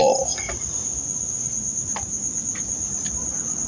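Crickets chirping in a steady high trill, with a few faint clicks.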